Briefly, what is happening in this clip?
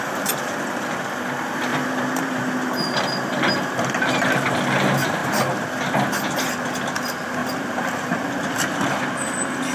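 Volvo tracked excavator's diesel engine running steadily with a constant hum.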